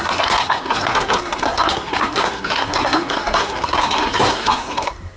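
Horse's hooves clip-clopping on cobblestones with the rattle of a horse-drawn carriage, fading as it moves away and cut off suddenly about five seconds in.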